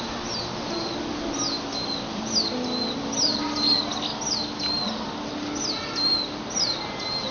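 Raccoon dogs (tanuki) giving a series of about nine high-pitched whining squeaks, each a quick falling note that levels off, repeated at irregular intervals of under a second.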